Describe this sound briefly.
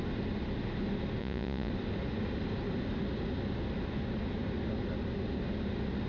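Cessna 172 Skyhawk's piston engine and propeller droning steadily, heard from inside the cabin.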